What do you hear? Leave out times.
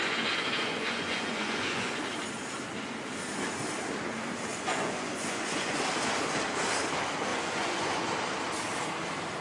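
Florida East Coast intermodal freight cars with double-stack containers rolling past close by. The steel wheels clatter over the rail, with high wheel squeal at times.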